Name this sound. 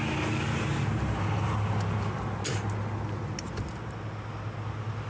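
car engine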